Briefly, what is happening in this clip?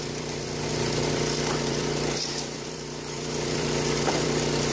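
Small engine-driven water pump running steadily while water rushes through a gold sluice box.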